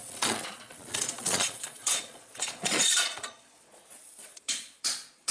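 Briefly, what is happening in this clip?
Thin steel strip being rolled into a cone on a homemade slip roller with steel-tube rollers.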